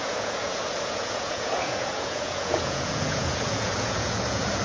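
Steady rush of creek water, with a couple of light splashes as hands let a fish go in the shallows at the bank. The sound cuts off abruptly near the end.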